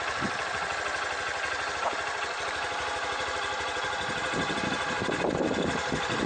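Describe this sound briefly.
Honda CBF125 motorcycle's single-cylinder four-stroke engine idling steadily.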